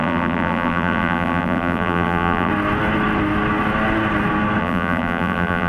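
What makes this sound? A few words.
boat engine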